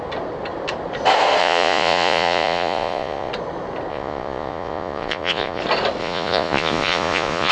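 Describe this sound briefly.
Steady engine noise of a standing train while the coupling between locomotive and coach is worked.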